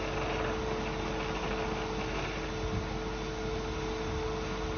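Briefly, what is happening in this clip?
Concrete pump running steadily as concrete is pumped through the hose into insulated concrete formwork walls.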